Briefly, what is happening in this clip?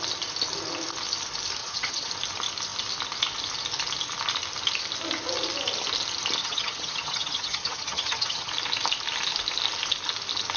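Milky mushroom slices frying in hot mustard oil in a metal kadai: a steady crackling sizzle that goes on as more slices are laid into the pan by hand.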